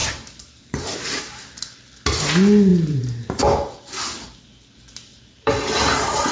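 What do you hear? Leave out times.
Utensil stirring and scraping through stir-fried eggplant and anchovies in a pan, in a series of short scrapes with brief pauses and a few sharp clicks.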